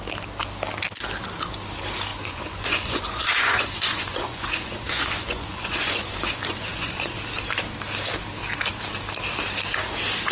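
Close-miked chewing of a sushi roll: irregular wet mouth clicks and soft crunches.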